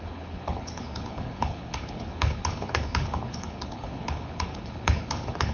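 Typing on a Lenovo laptop keyboard: irregular key clicks that start about half a second in and stop just before the end.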